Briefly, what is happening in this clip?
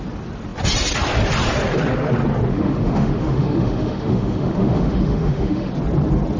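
Thunder.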